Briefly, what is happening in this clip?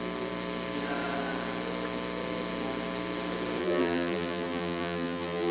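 Steady electrical mains hum made of several constant tones.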